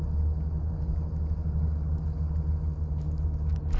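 Steady low rumble with no clear rhythm.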